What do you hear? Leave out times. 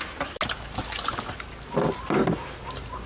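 Raw pork being rubbed and scraped by hand while it is washed in a bowl of water.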